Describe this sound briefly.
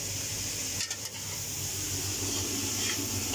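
Chicken and shredded vegetables sizzling as they are stir-fried in a metal kadai.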